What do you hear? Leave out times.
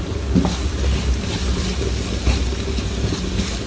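Sliced artichokes and garlic frying gently in olive oil over low heat: a faint sizzle with scattered small crackles.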